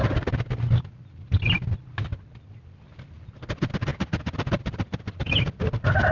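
A machete hacking again and again into the roots and soil at the base of a waru (sea hibiscus) tree, digging it out, in clusters of sharp strikes. A bird calls a few times over it.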